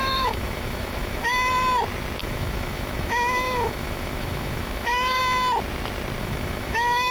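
Domestic cat meowing five times, about once every two seconds, each meow a short, even cry that drops in pitch at the end.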